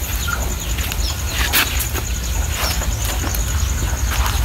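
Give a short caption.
Outdoor ambience: a steady, high, pulsing insect trill over a low rumble, with a few short, scattered rustling sounds.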